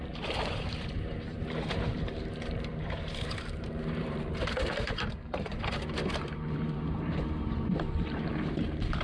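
A bass hooked on a flipping rod is fought at the surface beside a bass boat: a burst of splashing about five seconds in, then two sharp knocks near the end as the fish comes over onto the deck. A steady low hum runs underneath.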